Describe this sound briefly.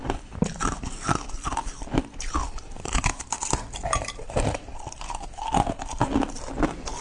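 Ice being bitten and chewed: a continuous run of quick, crackly crunches as chunks of ice break between the teeth.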